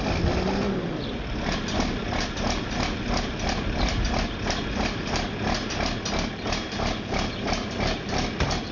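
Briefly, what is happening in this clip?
John Deere 4430's six-cylinder turbo diesel just started.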